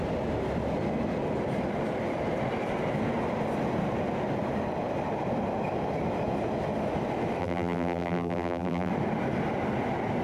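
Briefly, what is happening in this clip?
Car-carrier wagons of a loaded freight train rolling past close by: a steady rumble of wheels on the rails.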